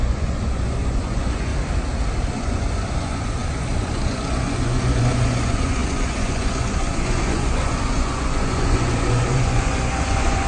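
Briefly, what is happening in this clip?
Tata Super Ace light truck's 1.4-litre diesel engine running steadily as the truck drives slowly, with a few short sharp clicks over the top.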